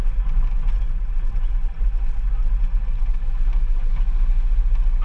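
Motorcycle engine running steadily under a heavy low rumble while the bike rides along, dropping away sharply at the very end.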